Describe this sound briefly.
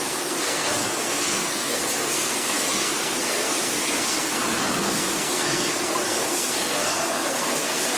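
Granule filling and packaging line machinery running together: a steady, even mechanical whir and hiss with no distinct strokes or pauses.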